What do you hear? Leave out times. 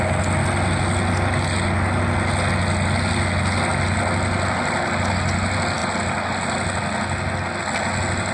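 Kirovets K-700-series articulated tractor's diesel engine working hard under load as it pulls a deep-ploughing plough.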